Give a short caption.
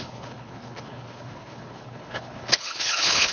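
A few sharp clicks.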